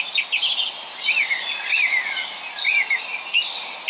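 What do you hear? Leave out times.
Many birds chirping and calling over a steady background hiss.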